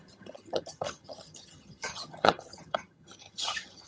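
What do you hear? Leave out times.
Cardboard speaker packaging being handled: rustles, scrapes and light taps as the printed sleeve is slid off the white inner box and the box is opened.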